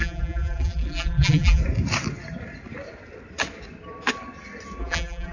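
Spade blade chopping into grassy soil to mark out and start a planting hole: a series of sharp, short strikes, the loudest about three seconds in, over a low rumble in the first half.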